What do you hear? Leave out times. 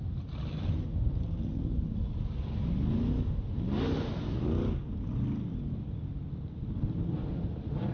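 Formula off-road (torfæra) competition car's engine revving hard over and over.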